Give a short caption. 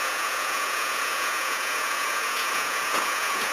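Canister vacuum cleaner running steadily with its hose and nozzle lying on the floor, an even motor-and-suction noise.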